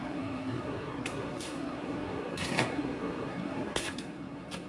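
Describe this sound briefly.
Stick-welding arc from a Multipro MMA 200 G-JB inverter welder burning a 4 mm electrode at 80 amps, with a steady low hum underneath. A few sharp ticks come as the rod is struck.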